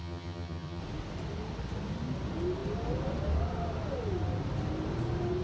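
Interior of a Gillig Low Floor Plus CNG transit bus under way: a low engine and road rumble with a drivetrain whine that rises in pitch as the bus accelerates, drops sharply about four seconds in as the transmission shifts up, then climbs again.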